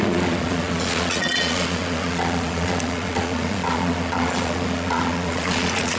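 Work-stall background noise: a steady low hum with scattered light clinks and taps, one small ringing clink about a second in.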